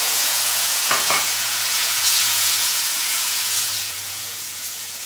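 Water hitting hot ghee-roasted gram flour in a frying pan, sizzling and spattering hard as it boils up, the sizzle dying down over the last second or two.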